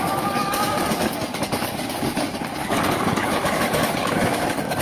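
Plastic wheels of a child's ride-on toy crunching and rattling over gravel as it is pushed along. A high, drawn-out call fades out about a second in.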